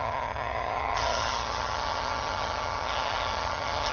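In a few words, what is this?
airbrush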